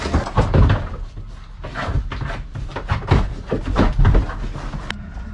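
Irregular knocks, clatters and rustling inside a plywood-lined step van as goats step about on a tarp-covered floor and a wire cattle panel is handled.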